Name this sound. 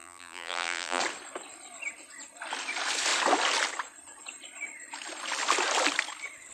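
insects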